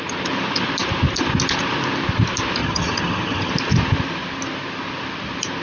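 Typing on a computer keyboard: a quick, irregular run of keystrokes for about four seconds, then a pause and one more key press near the end.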